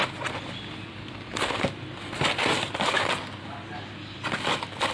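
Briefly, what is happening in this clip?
Cardboard box of TUC biscuits handled and turned over in the hands, giving a string of sharp taps and knocks.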